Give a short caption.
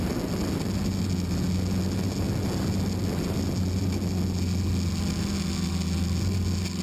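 Radio-controlled model airplane's motor and propeller running steadily in flight, heard from a camera mounted on the plane with wind rushing past the microphone.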